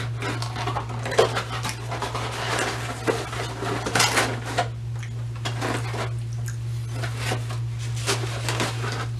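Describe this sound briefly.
Cardboard pizza boxes being opened, closed and shuffled: scattered scrapes, taps and rustles of varying loudness, over a steady low hum.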